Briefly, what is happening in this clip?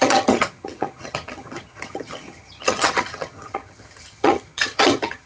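Black plastic engine shroud of a Briggs & Stratton mower engine being pushed back into place by hand: irregular knocks and clicks of plastic on plastic and metal.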